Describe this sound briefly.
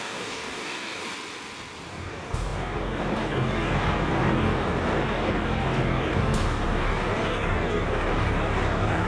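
A steady rushing hiss.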